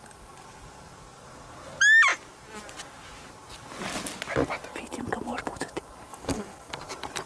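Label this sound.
game call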